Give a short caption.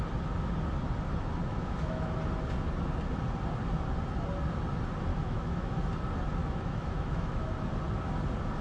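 Steady low rumble and hum inside the cab of a Hanshin 5500-series electric train standing at a platform, with its onboard equipment running.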